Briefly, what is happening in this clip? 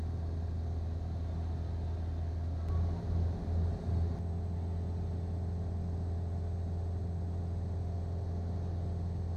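Cessna 172's piston engine and propeller droning steadily as heard inside the cabin in cruise.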